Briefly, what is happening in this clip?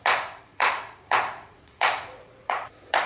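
Knife rough-chopping boiled egg whites on a cutting board.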